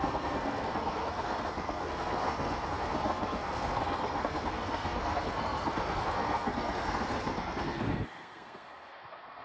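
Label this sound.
train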